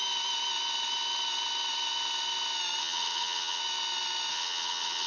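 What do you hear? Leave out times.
Bosch GSB 185-LI cordless drill boring through a steel flat bar with a multi-material bit: a steady, high motor whine under load.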